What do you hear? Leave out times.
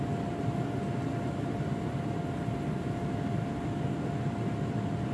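Steady cabin noise of a Boeing 787 Dreamliner in its climb after takeoff, heard from inside the cabin: an even, low rush of engine and airflow with a thin steady tone running through it.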